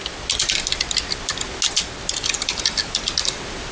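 Typing on a computer keyboard: a short run of faint, quick key clicks as a two-word phrase is typed. It starts about half a second in and stops about half a second before the end.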